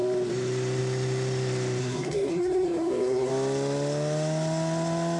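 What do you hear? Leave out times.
Motorcycle engine running hard under the rider, recorded by a camera mounted on the bike.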